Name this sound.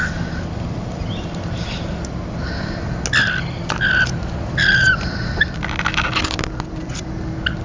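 lorikeet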